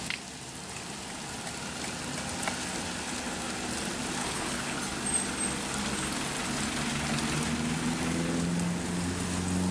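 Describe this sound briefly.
Komatsu PC75UU mini excavator's diesel engine running under hydraulic load while its bucket drags and spreads gravel, with stones scraping and rattling.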